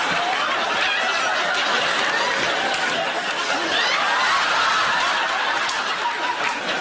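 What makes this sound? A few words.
crowd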